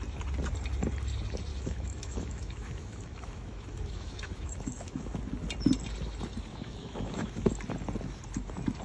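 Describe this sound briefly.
Cavapoo puppies and dogs eating raw mince from a stainless steel bowl: scattered clicks and taps of mouths against the metal and paws on paving stones, over a low steady rumble.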